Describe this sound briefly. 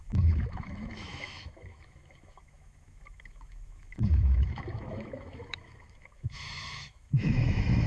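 A scuba diver breathing through a regulator, heard underwater: a short hiss on each inhalation.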